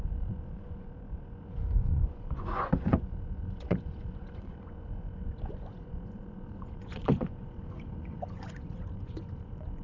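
Sharp knocks and rustles of gear being handled in a kayak, the loudest about two and a half, three and a half and seven seconds in, over a steady high hum and a low rumble.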